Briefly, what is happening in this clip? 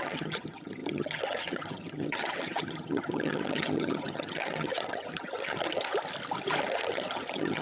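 Canoe on the water.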